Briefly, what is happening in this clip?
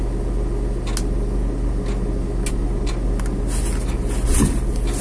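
A pocket gimbal camera is set down on a cloth-covered surface.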